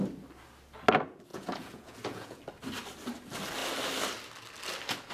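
Cardboard box being opened by hand: sharp snaps and knocks as the flaps are pulled back, about a second in and near the end, with a longer rustle of cardboard and packing about four seconds in.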